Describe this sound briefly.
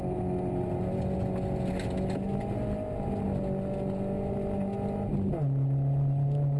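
Rally car engine heard from inside the cabin, pulling hard on a snowy stage.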